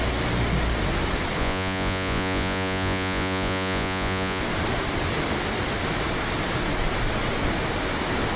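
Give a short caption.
Waterfall rushing steadily, an even unbroken wash of water noise.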